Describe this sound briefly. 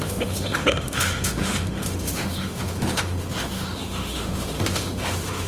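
Small dogs panting as they chase a balloon.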